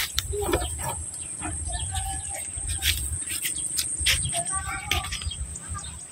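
Chickens clucking now and then, in short calls about one and a half seconds in and again about four and a half seconds in, over a steady high-pitched whine and a low rumble.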